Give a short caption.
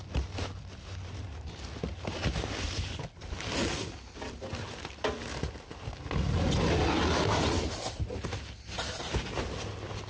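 Plastic wrap and foam packing sheets crinkling, rustling and tearing as they are pulled and cut away from a crated machine by hand. The sound comes in irregular bursts.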